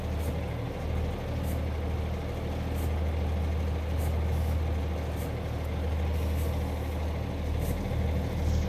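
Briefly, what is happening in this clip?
A Class 144 Pacer diesel multiple unit running slowly past, its underfloor diesel engines giving a steady low drone.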